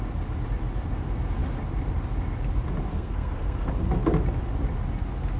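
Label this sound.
cookware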